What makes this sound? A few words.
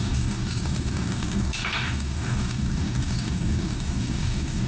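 grilling meat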